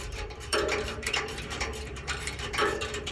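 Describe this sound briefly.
Irregular metallic clinks, knocks and scrapes of hand tools against the steel blades and bolts of a straw reaper's cutting drum as its broken blades are unbolted and replaced.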